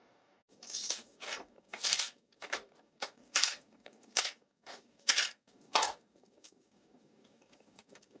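A quick series of about a dozen sharp knocks, roughly two a second, that stops after about six seconds and leaves only faint light tapping.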